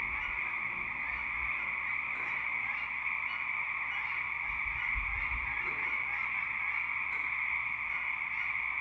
Soundscapes > Nature
Frogs around Warehouse with Geese Migrating Above
Nature recording in the redwoods using Tascam dr-05 field recorder